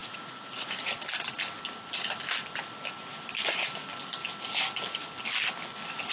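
Plastic trading-card pack wrapper crinkling and tearing as it is opened by hand, in irregular crackling bursts, the loudest about two seconds in and another near the end.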